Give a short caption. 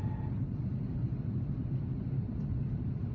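Cabin noise of an Airbus A330-200 in its climb after takeoff: a steady low rumble of the jet engines and airflow.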